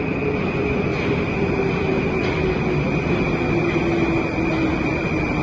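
Moscow Metro train pulling into the station along the platform: the traction motors' whine falls steadily in pitch as it brakes, over a continuous rumble of wheels on rails.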